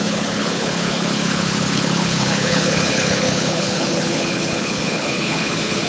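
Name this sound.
engine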